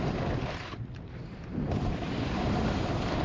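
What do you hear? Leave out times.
Wind buffeting the microphone of a camera carried at speed down a snow slope, mixed with the hiss of sliding over groomed snow.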